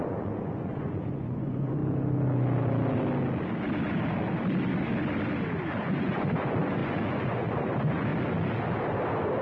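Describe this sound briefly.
Battle soundtrack of artillery fire and shell explosions: a steady din of gunfire.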